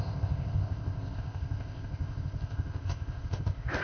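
An engine idling with a steady, even low throb. Near the end a drawn-out animal call begins over it.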